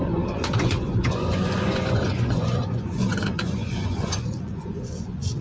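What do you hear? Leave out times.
Street traffic.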